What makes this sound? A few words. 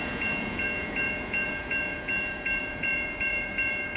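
crossing bell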